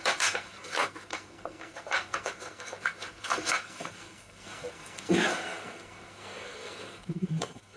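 Small plastic 3D printer kit parts and their packaging being handled: a quick run of sharp clicks and taps, then scattered taps, with a longer rustle about two-thirds of the way through.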